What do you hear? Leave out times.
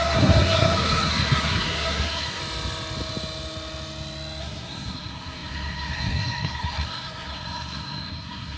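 Align T-Rex 700E electric RC helicopter flying: a steady rotor drone and motor whine with a sweeping, flanging whoosh as it lifts off and climbs away.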